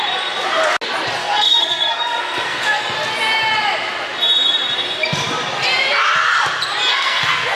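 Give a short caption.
Indoor volleyball match in a large gym: players' and spectators' voices echoing in the hall, short high sneaker squeaks on the court, and a few sharp knocks of the ball being played.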